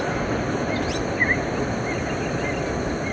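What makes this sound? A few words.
bird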